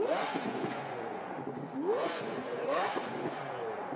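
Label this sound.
car engine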